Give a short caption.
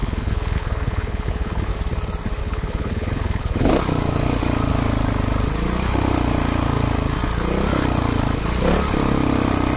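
Trial motorcycle engine running at low revs.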